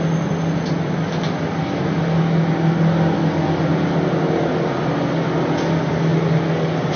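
Steady hum of a kitchen appliance's electric fan motor, a low pitched drone over a whir of moving air, with a couple of faint ticks.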